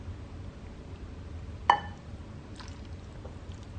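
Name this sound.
ladle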